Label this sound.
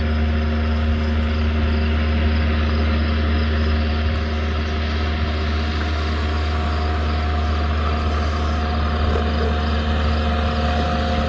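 boat motor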